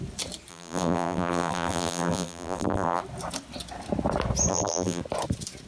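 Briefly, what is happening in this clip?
Gouldian finches pecking and scrabbling over seed on newspaper: a run of soft irregular taps and rustles.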